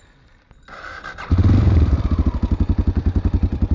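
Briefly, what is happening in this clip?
Honda Dominator NX650's big single-cylinder four-stroke engine being electric-started.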